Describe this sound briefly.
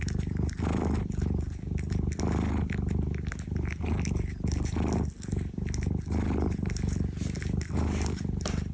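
Korean shorthair cat purring steadily while sucking on its own paw, with soft sucking sounds over the purr.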